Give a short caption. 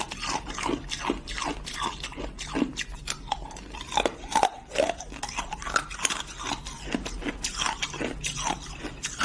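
Hard freezer ice being bitten out of an ice-cube tray and chewed: continuous dense crunching with many sharp cracks.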